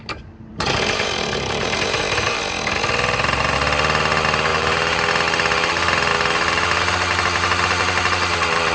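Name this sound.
motorcycle engine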